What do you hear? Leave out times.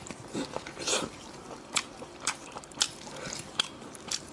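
Close-miked eating sounds: biting into and chewing a large piece of sticky sauce-glazed meat, with a string of sharp wet mouth clicks and smacks.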